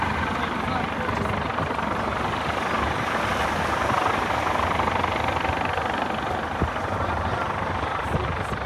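Coast Guard MH-65 Dolphin helicopter hovering over water: a steady rotor and turbine drone, with people's voices nearby. A few brief knocks near the end.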